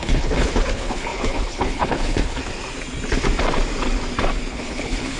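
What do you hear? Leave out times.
Mountain bike ridden down a dirt singletrack trail. Wind rushes over the microphone and the tyres roll on dirt, while the bike rattles and knocks over rough ground throughout.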